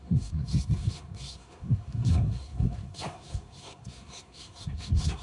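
A knife sawing and scraping through a nurse shark's rough, knife-dulling skin in irregular strokes, with dull low thumps in between.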